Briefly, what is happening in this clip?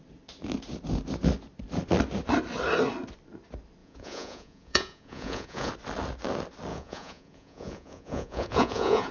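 A knife sawing through a crusty ciabatta loaf on a wooden chopping board: repeated crunchy, scraping strokes in two bouts.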